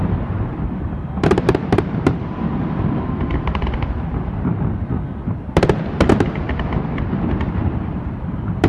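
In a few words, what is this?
fireworks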